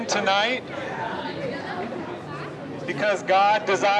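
A man preaching loudly into a microphone, with a pause of about two seconds in the middle filled by quieter street chatter.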